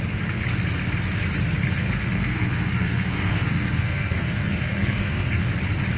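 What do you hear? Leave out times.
Steady low hum under an even hiss, with a faint high trill late on.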